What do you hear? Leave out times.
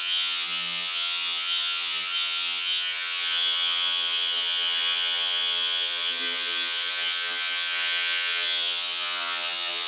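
Electric angle grinder grinding a bar of car leaf-spring steel with an abrasive disc. The motor's steady high whine mixes with the hiss of the disc on the metal.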